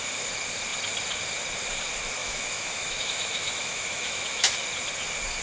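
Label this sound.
ambient noise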